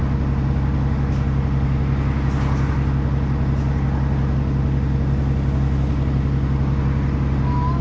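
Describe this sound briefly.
Diesel bus engine heard from inside the saloon.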